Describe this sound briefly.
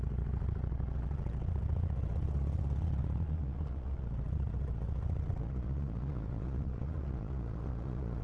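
Harley-Davidson Iron 883's air-cooled V-twin running steadily as the motorcycle rides along, picked up by a microphone mounted inside the rider's helmet.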